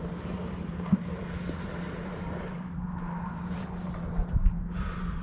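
A steady low hum under faint outdoor ambience. Irregular low bumps on the microphone come in over the last couple of seconds and grow louder.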